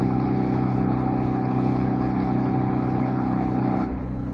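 A sailing yacht's engine running steadily under way, a constant hum with even tones, which becomes quieter about four seconds in.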